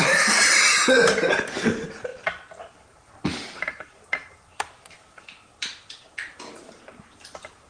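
A person coughing and gagging in one loud, breathy burst near the start, a reaction to the fishy smell of shredded squid, followed by scattered small clicks.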